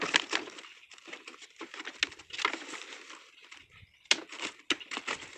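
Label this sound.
dry leaves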